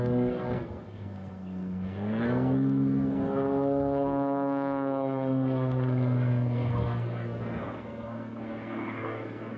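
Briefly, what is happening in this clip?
Extra 330SC aerobatic monoplane's six-cylinder engine and propeller droning through a display routine.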